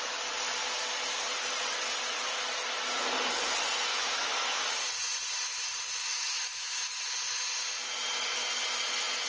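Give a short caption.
Compressed-air gravity-feed spray gun hissing steadily as it sprays metallic basecoat paint, with short breaks in the hiss. The sound shifts in character a few times along the way.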